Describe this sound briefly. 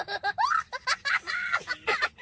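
A young child laughing hysterically in high-pitched squeals: quick bursts of laughter.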